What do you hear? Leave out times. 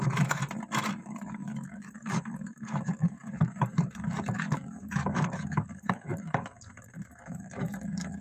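Tap water pouring into a plastic bucket while stones are set and rubbed in the water.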